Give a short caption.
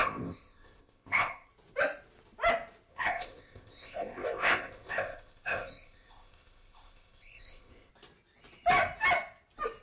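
A series of sharp dog barks.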